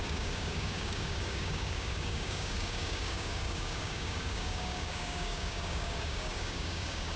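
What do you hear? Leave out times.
Douglas DC-3's twin Pratt & Whitney R-1830 radial engines heard from inside the cabin, running with a steady drone on the landing approach.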